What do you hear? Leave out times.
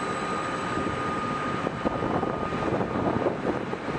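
ODEG Stadler KISS double-deck electric multiple unit moving slowly past along the platform: a steady hum and rumble of its motors and wheels, with a steady high tone running through it.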